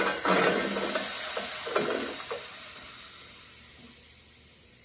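Shrimp frying in hot vegetable oil in a pan, a loud sizzle that starts strong and fades steadily over a few seconds as the sizzling dies down.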